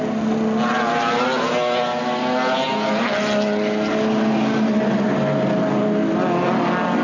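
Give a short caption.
Several race car engines running on the circuit at once, their pitch rising and falling as the cars go by.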